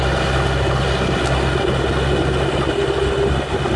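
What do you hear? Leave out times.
Small crawler bulldozer's diesel engine running steadily as it pushes a pile of soil with its blade.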